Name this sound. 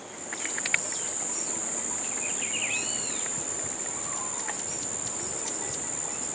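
birds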